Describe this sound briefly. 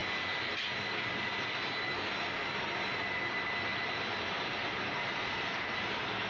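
Laser cutting machine and its feeding equipment running.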